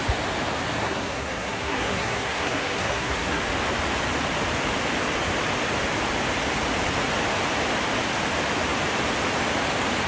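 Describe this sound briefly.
Steady rush of a mountain creek pouring over rocky cascades and small waterfalls.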